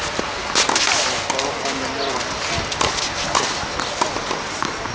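Tennis ball being hit back and forth in a rally on a clay court: a string of sharp pops from racket strikes and ball bounces, spaced about a second apart, the loudest one a little under a second in.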